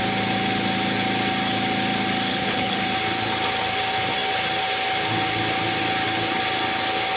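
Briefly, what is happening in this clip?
Harbor Freight mini mill running.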